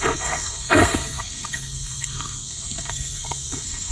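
Dog's mouth noises: short wet smacks and licks of the lips after eating watermelon, with one louder short sound about a second in.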